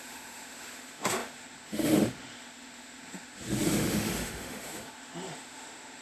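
A Zündapp KS 600 gearbox casing being handled and turned over on a workbench. A sharp knock comes about a second in, a heavier clunk follows, then a longer rumbling scrape around the middle as the casing is shifted across the board.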